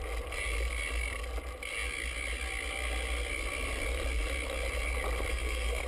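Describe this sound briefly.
Mountain bike ridden over a dirt singletrack, heard through a handlebar-mounted GoPro.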